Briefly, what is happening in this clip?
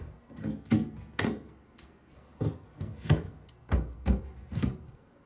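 Tap water running into a bathtub in a steady gush as the tub fills, with a few small plinks. Before it, a row of separate knocks and clicks of plastic being handled.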